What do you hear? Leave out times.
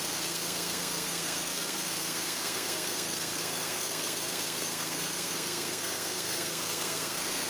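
6.5 hp small single-cylinder petrol engine of a homemade chainsaw mill running steadily at constant speed, driving the saw chain through a log.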